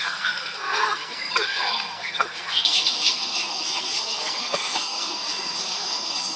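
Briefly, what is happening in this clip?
Outdoor wetland field sound of wild birds.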